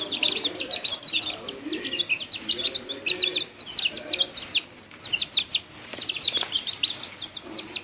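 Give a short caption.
Domestic hens clucking and chicks peeping, with many quick light clicks that fit beaks pecking at grain on a tiled floor.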